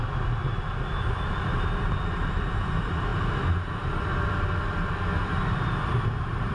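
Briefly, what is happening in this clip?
Steady cockpit noise of a Eurofighter Typhoon in flight, heard inside the canopy: its twin Eurojet EJ200 turbofans and the rush of air, with a deep low rumble. A faint high whine rises and falls a few times.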